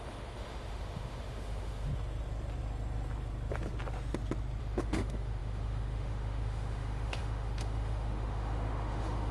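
Subaru Legacy 2.0GT's turbocharged EJ20 flat-four engine idling steadily, heard at its twin exhaust tips. A few sharp clicks come about three and a half to four and a half seconds in and again near the end.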